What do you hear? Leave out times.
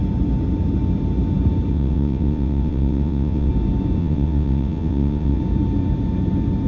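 Cabin noise of an Airbus A321-200 airliner climbing after takeoff: a steady jet-engine and airflow rumble with a constant whine above it.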